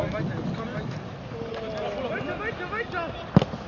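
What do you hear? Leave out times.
Footballers' shouts and calls carrying across an outdoor pitch, faint and scattered.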